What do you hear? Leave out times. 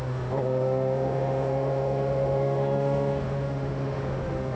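Kawasaki ZX-6R's inline-four engine running at cruise on the road, heard from the rider's seat.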